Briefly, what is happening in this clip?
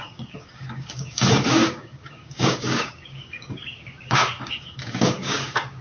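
Kitchen knife chopping red chilies and onion on a plastic cutting board: sharp knocks of the blade on the board, in irregular runs with pauses between them. A low steady hum runs underneath.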